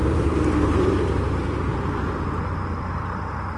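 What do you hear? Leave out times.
Highway traffic.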